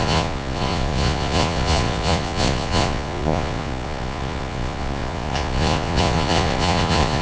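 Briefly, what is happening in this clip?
Vegetables being rubbed back and forth across a hand grater: a steady run of rasping strokes with a few short pauses.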